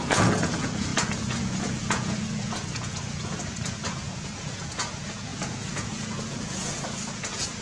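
Steady rain falling on tree leaves, with scattered sharp drops tapping close by. A low steady hum runs underneath.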